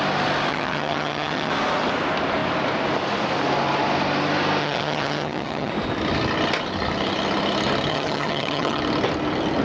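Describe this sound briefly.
Trams running along street tracks among passing road traffic.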